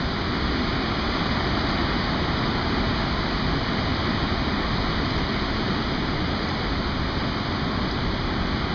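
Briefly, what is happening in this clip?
Steady rush of water pouring from a hydroelectric dam's two open sluice gates into a river in high flood, with wind buffeting the microphone.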